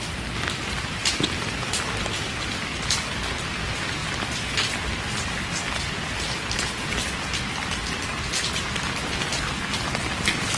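Heavy rain falling steadily: a constant hiss with many sharp ticks of drops striking close by.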